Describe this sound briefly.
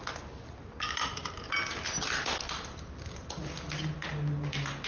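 Irregular scuffs, clicks and knocks of people walking.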